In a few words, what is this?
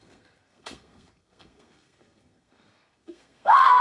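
child scream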